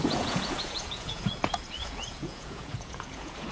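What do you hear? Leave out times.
African savanna elephants sloshing and splashing as they bathe in a muddy river.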